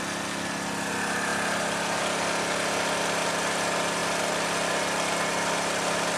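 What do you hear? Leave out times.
An engine running steadily at idle.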